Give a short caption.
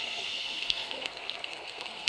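Underwater scuba-dive sound.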